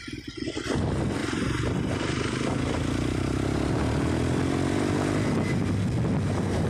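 Motorcycle engine running quietly with an even beat, then about a second in it gets much louder as the bike pulls away, its note rising as it gathers speed.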